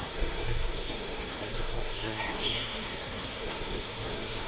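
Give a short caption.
Steady high-pitched insect chorus of crickets or cicadas.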